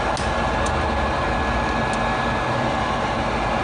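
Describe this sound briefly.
Steady fan-like air hiss with a faint steady whine, and a scatter of small sharp clicks, three louder than the rest, from tweezers, shields and flex connectors being handled and pressed onto an opened iPhone 6s.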